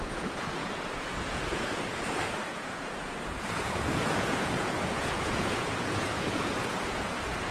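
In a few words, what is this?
surf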